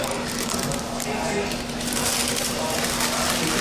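Biting into and chewing a crusty everything bagel, with the brown paper bag around it crinkling in the hands, over a steady low hum.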